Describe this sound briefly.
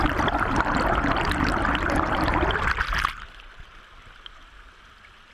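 Creek water rushing and bubbling, heard through a camera held underwater beneath a sluice box.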